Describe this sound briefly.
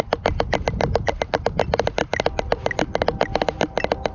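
Drumsticks playing a snare drumline exercise on a practice pad.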